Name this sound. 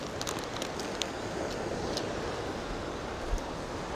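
crackers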